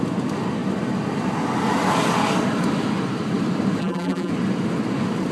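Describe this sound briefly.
Steady road and tyre noise with engine hum inside a car cabin at motorway speed.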